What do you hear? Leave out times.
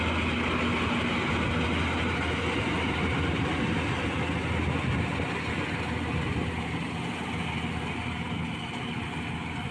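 Tracked rice combine harvester running under load while cutting and threshing rice.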